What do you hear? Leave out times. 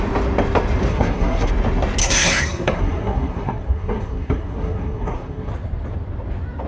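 F40PHM-2C diesel-electric locomotive passing with a train: a heavy diesel rumble, wheels clicking over rail joints, and several short high-pitched wheel squeals.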